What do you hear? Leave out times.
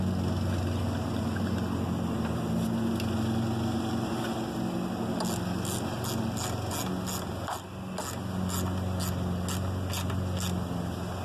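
Ratchet clicking in repeated short runs as the intake manifold fasteners are tightened down, over a steady low hum.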